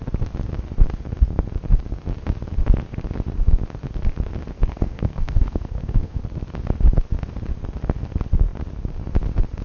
Anyksciai, Lithuania, in the crack of ice
contact microphones placed in the crack of ice on a bank of river